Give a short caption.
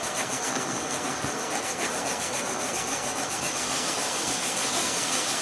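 Coloured pencil scratching on paper in quick back-and-forth strokes as it shades in a drawing.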